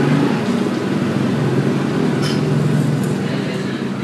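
A steady low engine hum over street noise, with a few light clicks, the sharpest near the end.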